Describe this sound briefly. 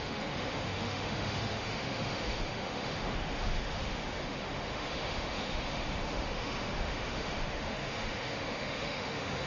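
Airbus ACJ319's IAE V2500 turbofan engines running steadily at low power as the jet taxis close by: a constant jet noise with several thin, high-pitched whining tones from the fans, some drifting slowly in pitch.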